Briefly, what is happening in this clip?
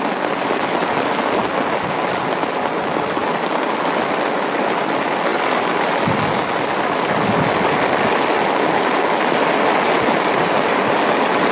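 Steady medium-to-heavy rain falling on a wet dirt track and grass, growing slightly louder over time.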